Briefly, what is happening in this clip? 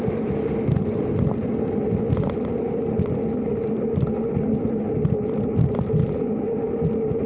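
Riding noise from a bicycle's knobby tyre rolling on a concrete road: a steady hum over a low rumble, with small rattles and clicks throughout.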